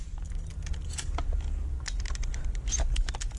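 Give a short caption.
Footsteps crunching through dry leaf litter and wood chips, with gear clinking and rattling at each step, over a steady low rumble.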